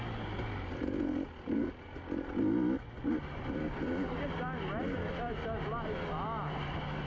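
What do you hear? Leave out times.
Two-stroke engine of a 2023 KTM 300 enduro dirt bike under way, its revs rising and falling again and again as it is ridden.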